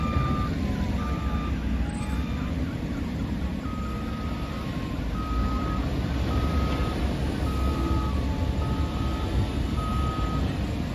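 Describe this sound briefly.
Heavy diesel earthmoving machines running with a steady low rumble, a LiuGong 856H wheel loader and hydraulic excavators.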